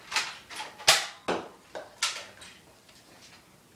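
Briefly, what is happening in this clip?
Sharp plastic clacks and knocks from a Nerf dart fight: blasters being worked and fired, darts striking.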